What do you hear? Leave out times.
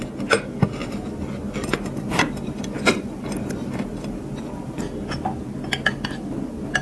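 Ceramic plates and glass bowls clinking as plates of biryani are handled on the table.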